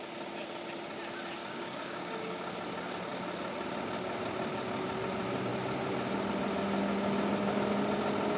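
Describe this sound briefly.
Heavy truck engine running, a steady drone with a few held tones over a noisy hum, gradually getting louder.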